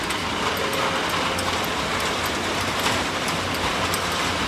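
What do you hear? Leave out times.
A crawler excavator's diesel engine runs with a steady low drone while it loads a dump truck.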